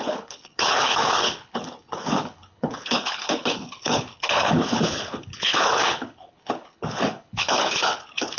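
Brown packing tape being pulled off its roll in a series of drawn-out rasping strips, each about half a second to a second long, with shorter rubbing and tapping sounds as it is pressed onto a cardboard box.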